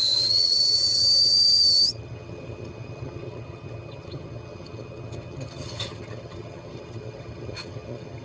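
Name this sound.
puppy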